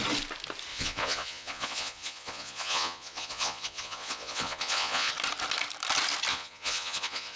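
Packaging being crinkled and torn open by hand: irregular crackling with a few sharper rips, the loudest about two and a half, four and a half and five and a half seconds in.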